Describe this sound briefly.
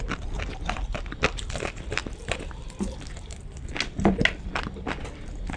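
Close-miked eating of fried chicken lollipop: biting and chewing with wet mouth clicks, lip smacks and sucking at the meat on the bone.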